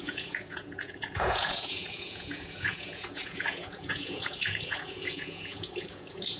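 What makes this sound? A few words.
water tap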